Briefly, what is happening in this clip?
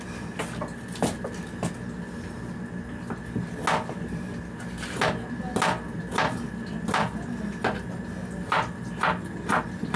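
Kitchen knife chopping on a plastic cutting board. Scattered knocks and clatters come first.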